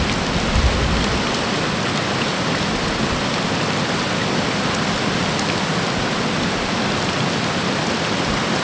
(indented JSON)
{
  "title": "Refuge de Vens, France - Waterfall and trough next to Refuge de Vens (WLD 2014)",
  "date": "2014-07-18 19:45:00",
  "description": "Water trickling into a trough and the white noise of the waterfall next to it.\nRecorded on World Listening Day 2014\nZoom H1",
  "latitude": "44.32",
  "longitude": "6.94",
  "altitude": "2361",
  "timezone": "Europe/Paris"
}